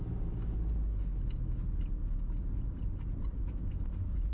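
Steady low rumble of road and engine noise inside a compact car's cabin while it is driving.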